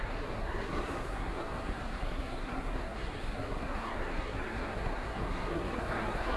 Miramar Entertainment Park, Taipei City - Shopping malls
Walking around the shopping mall, Binaural recordings, Zoom H4n+ Soundman OKM II
Taipei City, Taiwan